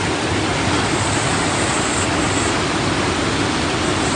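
Water rushing over rocks in a shallow stream: a steady, even rushing sound.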